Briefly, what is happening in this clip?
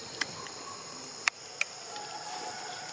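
Steady high-pitched insect chorus of the forest, with scattered faint clicks and ticks.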